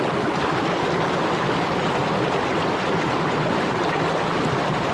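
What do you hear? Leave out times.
Shallow stream flowing over rocks, with a steady rush and babble of water.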